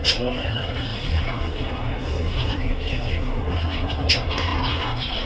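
Budgies chirping and giving short squawks, a few sharp calls scattered through.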